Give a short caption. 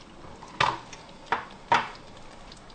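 Metal tongs clinking against a saucepan as tagliatelle is tossed in its cooking water, with the water sloshing in between.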